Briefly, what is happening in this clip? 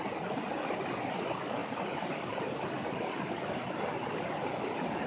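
Beechcraft S35 Bonanza in flight, its Continental six-cylinder engine and propeller running steadily at climb power under a rush of air noise.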